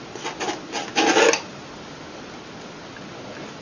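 Steel palette knife scraping through thick acrylic paint: a few soft rubs, then a short, louder scrape of about half a second a little over a second in. Near the end come light ticks as the knife starts tapping paint onto the canvas.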